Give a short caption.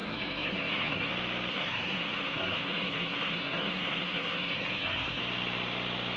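495 G four-cylinder diesel engine running steadily at a constant speed on a test stand, with no revving.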